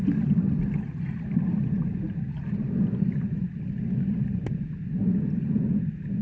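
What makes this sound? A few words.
underwater water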